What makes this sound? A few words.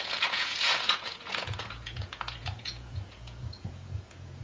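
plastic bag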